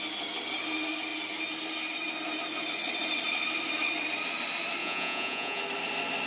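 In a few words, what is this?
bandsaw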